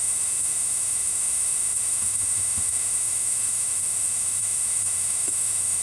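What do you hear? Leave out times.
Steady high hiss with a low mains hum underneath and no distinct event, only a few very faint soft knocks.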